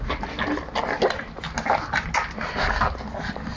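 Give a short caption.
A litter of nearly three-week-old puppies lapping and slurping wet puppy gruel from a shallow steel feeding dish: a busy, irregular patter of small wet smacks and clicks.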